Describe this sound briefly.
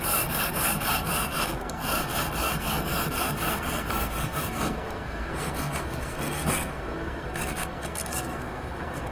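Hand fretsaw cutting a piece of mother-of-pearl shell on a wooden saw board: quick, steady back-and-forth rasping strokes, with a few short pauses between runs.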